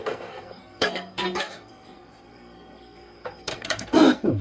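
A man coughing in short bursts: a few about half a second in, then a longer, louder fit near the end.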